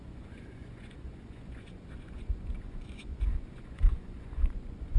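Bull shark thrashing in shallow water beside a concrete edge: a run of dull thumps and splashes over the second half, about six in all.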